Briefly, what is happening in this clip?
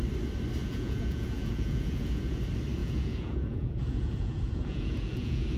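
Steady cabin noise of an Airbus A321neo in flight, heard inside the cabin by the wing: a constant low rumble of engines and airflow with a fainter hiss above it.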